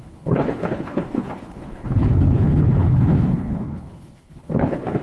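Thunder during a rainstorm: a crackling clap about half a second in, a long low rolling rumble in the middle, and another crack near the end.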